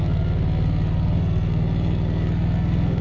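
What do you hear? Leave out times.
1998 Harley-Davidson Road Glide's Evolution V-twin engine running under way, heard from a bike mount.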